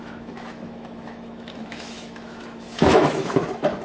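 Packets and jars knocking and rustling as someone rummages on a crowded kitchen cupboard shelf, with a sudden loud clatter about two and a half seconds in as something nearly falls.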